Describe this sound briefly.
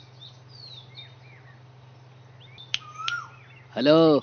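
Small birds chirping and twittering over a steady low hum.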